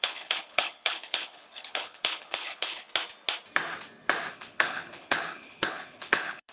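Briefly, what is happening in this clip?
Hand hammer striking hot spring steel on an anvil while forging a knife blank.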